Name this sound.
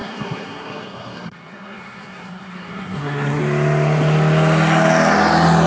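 car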